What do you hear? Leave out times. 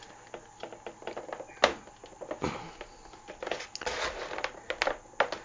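Scattered small clicks and taps of hands handling the plastic and foam parts and wiring of a foam RC model plane.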